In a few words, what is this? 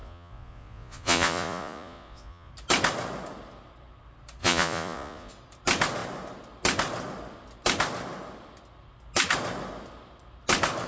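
suppressed carbine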